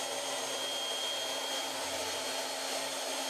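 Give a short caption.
CNC machine spindle running steadily at high speed with a constant high whine, its long end mill cutting a cleanup pass around the edges of a pocket in a foam block.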